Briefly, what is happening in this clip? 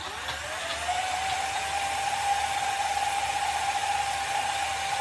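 Single-serve bullet-style blender puréeing peas, egg and feta into pancake batter.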